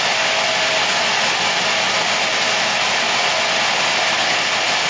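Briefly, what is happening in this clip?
Raimann saw running steadily: a loud, even machine noise with a faint steady tone underneath, unchanging throughout.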